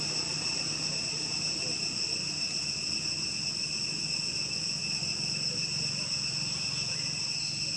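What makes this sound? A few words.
insects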